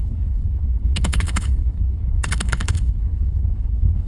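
Computer keyboard keys clicking in two quick runs of about six keystrokes each, one a little past a second in and one about two and a half seconds in, typing a password. A steady low hum runs underneath.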